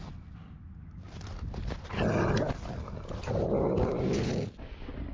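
Two dogs growling during rough wrestling play, with two loud bouts about two and three and a half seconds in. Steady rumble and scuffing of fur and harness against the body-mounted camera underneath.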